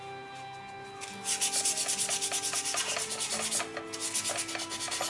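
Quick, even back-and-forth scraping of a hand tool on the rusty metal of a moped's rear carrier, cleaning the cracked metal before brazing. The strokes start about one and a half seconds in, at several a second, and pause briefly near the four-second mark.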